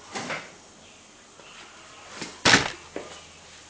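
A small shop stool being slid and set down on a concrete floor: a short scrape, then a loud thump about two and a half seconds in and a softer knock just after.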